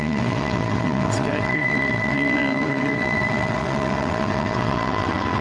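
City street noise: a steady mechanical hum with traffic running underneath, and a voice heard faintly now and then.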